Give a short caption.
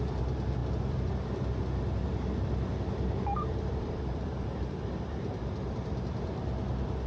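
Steady drone of a semi-truck's engine and tyres cruising on the highway, heard from inside the cab.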